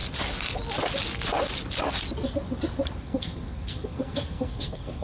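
A large blade chopping and mixing mashed potato in a wooden bowl, with several soft wet strokes in about the first two seconds. After that comes a fainter run of short, quick little clicks, several a second.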